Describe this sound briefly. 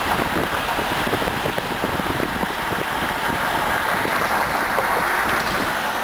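A car driving at road speed.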